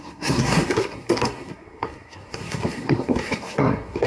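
Cardboard rustling and scraping as a plastic popcorn machine is pulled out of its box, with a few sharp plastic knocks near the end as its lid is handled.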